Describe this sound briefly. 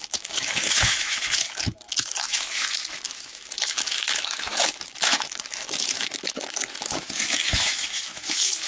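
Foil trading-card pack wrappers being torn open and crumpled by hand, in irregular bursts of crinkling, with a few short knocks.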